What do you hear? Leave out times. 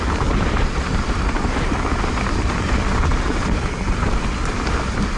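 Mountain bike descending a wet, muddy trail: a steady rush of wind and tyre noise.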